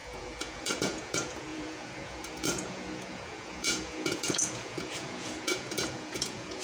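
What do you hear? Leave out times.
Popcorn popping in a covered pot with a glass lid: sharp, irregular pops and ticks as kernels burst and hit the lid and pot.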